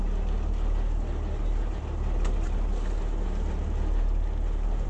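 A fishing boat's engine running steadily with a low hum, under a haze of wind and sea noise; one faint click about two and a half seconds in.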